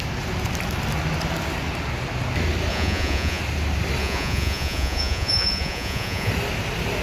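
Steady traffic noise of a busy city road. A low engine rumble from a passing heavy vehicle builds about two and a half seconds in and fades after about six seconds.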